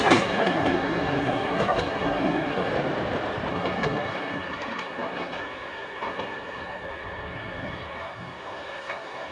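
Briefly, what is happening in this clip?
Tobu 100 series Spacia electric train accelerating away, with a VVVF inverter whine and wheels clicking over rail joints as the cars pass close by. The sound fades steadily as the train pulls away.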